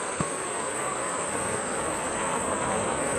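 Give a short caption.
Oigawa Railway steam train running along the valley: a steady rumble of the locomotive and carriages on the rails that slowly grows louder, with a constant high insect trill.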